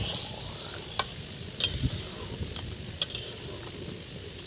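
Steel spatula stirring shavige payasa in a steel pot over a wood fire: soft scraping over a faint hiss, broken by a few sharp clicks of metal on the pot, the loudest near the end.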